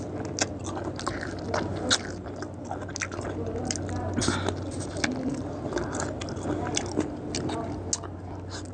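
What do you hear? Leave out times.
Close-up chewing and biting of boiled rain frogs eaten whole, with many small, sharp, irregular crunches of the little bones.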